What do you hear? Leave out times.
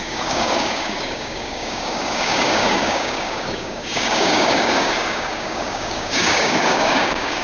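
Small waves washing onto a sandy beach.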